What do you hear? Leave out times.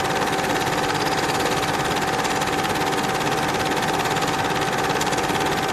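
A small machine running steadily: an even mechanical whirr with a constant hum over hiss, unchanged throughout.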